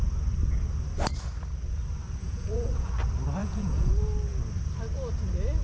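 A golf driver striking the ball off the tee: one sharp crack a little over half a second in. Behind it, a steady high insect hum and a low rumble.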